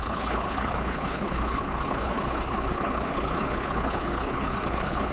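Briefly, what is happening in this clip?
Iveco Trakker truck engine running steadily, driving the hydraulics as the hooklift arm folds down onto the chassis.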